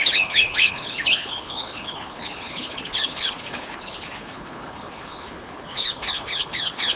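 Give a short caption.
Indian ringneck (rose-ringed) parakeets calling.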